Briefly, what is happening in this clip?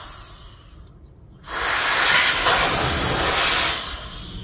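Handheld electric mini jet fan (120 W, rated 130,000 rpm) running flat out as a loud, steady, high-pitched airy rush.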